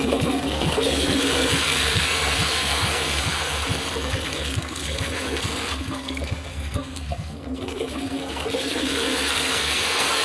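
Toilet flushing: water rushing and swirling in the bowl. It eases briefly about two-thirds of the way through, then swells again near the end.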